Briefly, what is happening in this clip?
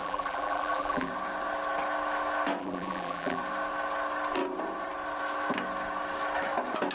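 A firewood processor and its homemade belt conveyor running with a steady machine drone.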